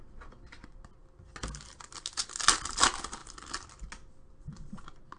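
A foil trading-card pack being torn open and crinkled by hand, loudest about two and a half seconds in, with small clicks and rustles of packs being handled around it.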